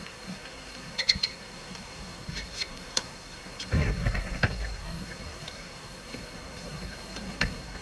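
Tennis rally heard from a distance on an outdoor hard court: scattered sharp pops of the ball off rackets and court, a few short squeaks, and wind rumbling on the microphone from about halfway through.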